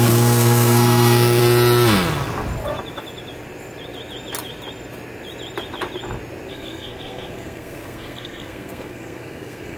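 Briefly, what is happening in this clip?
Ryobi 18-volt cordless jet fan blower switching on suddenly and running at full power with a loud rush of air.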